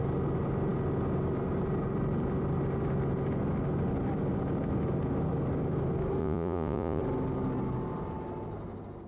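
Helicopter engine and rotor running steadily on the ground, a constant low drone with a few steady tones, fading out near the end.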